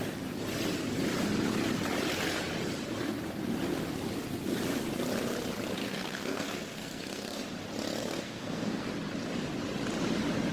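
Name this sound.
kart engine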